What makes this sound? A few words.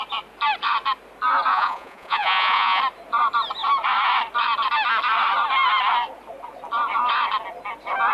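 goose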